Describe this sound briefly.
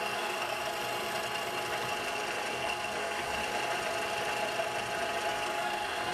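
A CNC milling machine running steadily, its spindle motor whining while a small end mill engraves a groove in a wooden board. The mill is loud enough to drown out the axis stepper motors.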